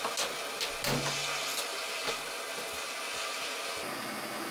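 Handheld blowtorch flame hissing steadily as it heats a metal branding iron, with a few light clicks and knocks, the loudest about a second in.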